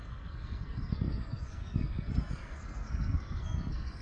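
Several wild birds singing, many short chirps and warbles over one another, with wind buffeting the microphone in irregular low gusts.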